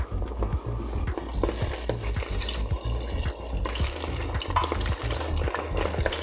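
Cornstarch-coated chicken feet deep-frying in hot oil in a deep fryer's wire basket: a steady crackling sizzle that grows louder about a second in.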